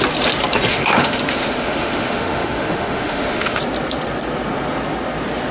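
Wooden spoon scooping a moist ground-meat and bean mixture out of a stainless steel pot and spreading it onto tortillas in a glass baking dish: soft squishy scrapes with light clicks, mostly in the first second and a half and again around four seconds in.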